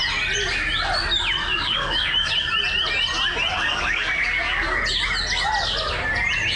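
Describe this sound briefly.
Many caged white-rumped shamas (murai batu) singing at once: a dense, continuous tangle of fast whistled phrases and down-slurred notes from several birds overlapping.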